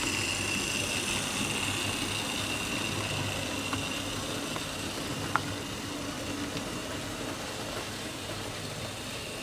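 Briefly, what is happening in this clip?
HO-scale model steam train running along the layout's track: a steady high motor whine over rolling rail noise, fading as the train moves away.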